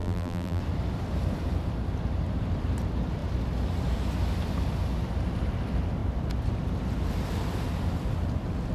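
Wind buffeting the microphone: a steady low rumble, with a hiss of wind and open water over it.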